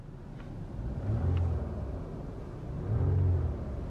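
2008 Lexus ES350's 3.5-litre V6 heard from inside the cabin, its revs swelling up and falling back twice, each time for under a second.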